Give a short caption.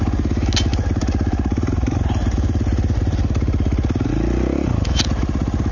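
2017 KTM 450 XC-F's single-cylinder four-stroke engine running as the dirt bike is ridden slowly along a rocky trail.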